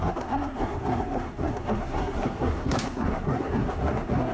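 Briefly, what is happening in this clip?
Fingertips and nails scratching and rustling through long hair in quick, continuous strokes, with two brief pauses.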